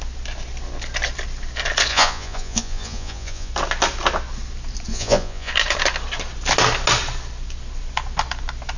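Irregular plastic clicks and clacks as a small precision screwdriver set's hard plastic case is handled and opened and a screwdriver taken out, with the loudest pair of clacks a little past the middle. A steady low hum lies underneath.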